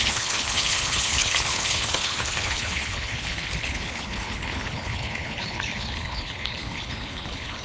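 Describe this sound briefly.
Hot oil sizzling steadily as two whole croaker fish pan-fry.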